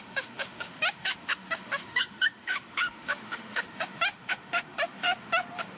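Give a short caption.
Boston Terrier "talking".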